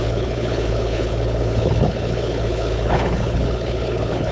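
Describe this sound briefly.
Radio-controlled heavy construction models running: a steady low motor hum with a few short knocks.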